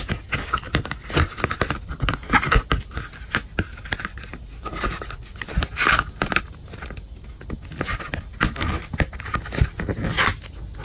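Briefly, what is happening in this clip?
Glossy slime being mixed and kneaded by hand: irregular sticky pops and sharp clicks with softer crackling squishes in between.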